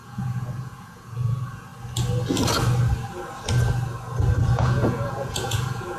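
Computer mouse clicking a handful of times at irregular intervals, with two clicks in quick succession about five and a half seconds in, over a faint low hum.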